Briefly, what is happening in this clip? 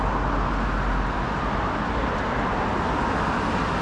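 Steady road traffic on a busy city street.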